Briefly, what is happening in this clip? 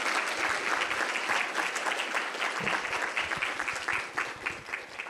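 Audience applauding.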